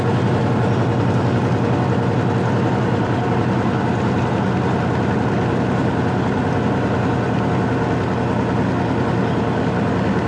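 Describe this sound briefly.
A heavily loaded semi-truck's diesel engine running as the truck drives, heard from inside the cab.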